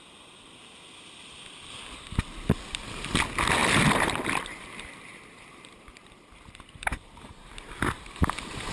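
Ocean surf splashing around a camera at water level. A wave's whitewater washes over it about three and a half seconds in, a loud rush lasting about a second, with sharp slaps of water on the camera before and after.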